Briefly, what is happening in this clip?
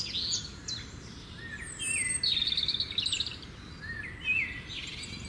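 Small birds chirping and singing, with many overlapping fast trills and short calls, over a faint steady background hiss.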